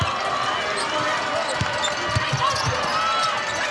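A basketball being dribbled on a hardwood court, several separate bounces at an uneven pace, over the steady background noise of an arena.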